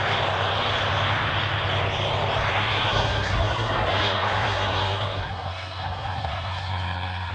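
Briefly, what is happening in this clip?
John Deere tractor's diesel engine running steadily under load as it pulls a tined cultivator through tilled soil, a constant low drone. A few short bird calls sound over it, and the drone is a little quieter for the last part.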